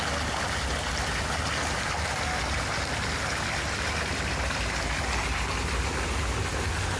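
Water gushing from a large hose into a concrete-lined ditch as the dry channel is filled, a steady splashing rush over a steady low rumble.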